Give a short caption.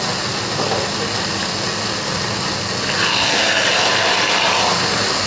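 Pulao rice cooking on a gas flame as the last of its water cooks off: a steady low hiss.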